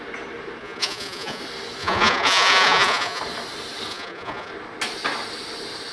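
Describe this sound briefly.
Paper core cutting machine running with a steady hum.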